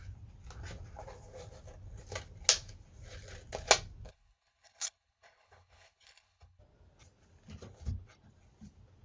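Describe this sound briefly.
Close-up handling sounds of silver cord being wrapped around a small kraft cardboard box and tied in a bow.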